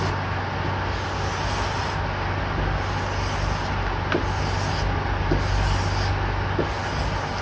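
Keen #3 leather edge beveler being stropped on a green strop paddle: faint, soft rubbing strokes with a few light ticks, over a steady low hum.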